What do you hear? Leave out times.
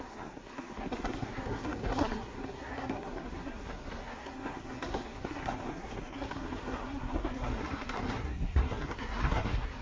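Orbea Wild FS full-suspension mountain bike rolling over rocky gravel singletrack: tyres crunching over stones and the bike clattering over bumps, over a steady low rumble.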